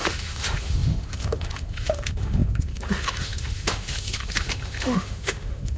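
Shallow muddy water splashing and sloshing, with many short splashes and a few gurgling sounds.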